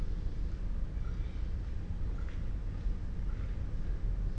Berlin Bürknerstr., backyard window - Hinterhof / backyard ambience
19:36 Berlin Bürknerstr., backyard window
(remote microphone: AOM5024HDR | RasPi Zero /w IQAudio Zero | 4G modem
Berlin, Germany, 24 October 2021, 19:36